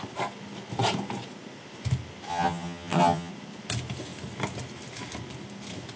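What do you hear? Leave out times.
Chef knife cutting lemons on a plastic cutting board: irregular sharp knocks of the blade striking the board, some in quick clusters, with quieter handling between them.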